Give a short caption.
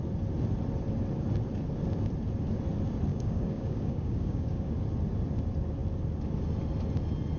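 Airbus A320-232's IAE V2500 turbofan engines at climb power, heard inside the cabin over the wing: a steady low rumble with a faint steady hum above it.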